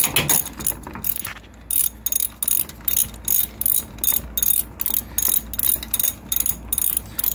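Ratchet wrench clicking steadily, about three to four clicks a second with a brief pause near one and a half seconds in, as it backs out the already-loosened top bolt of a Harley Dyna's rear engine mount.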